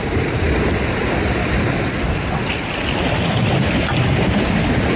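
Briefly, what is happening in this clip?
Steady wind and gentle sea wash along a rocky shore, with a couple of faint clicks.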